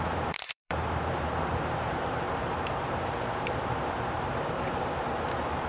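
Steady background noise with a low hum under it, cutting out completely for a split second about a second in. A few faint clicks come near the end.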